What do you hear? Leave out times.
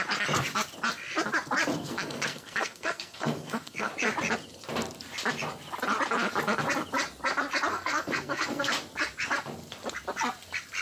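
A flock of domestic ducks quacking without a break, many calls overlapping at once.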